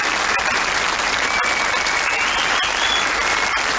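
Studio audience applauding steadily, with a long high whistle from the crowd over the clapping.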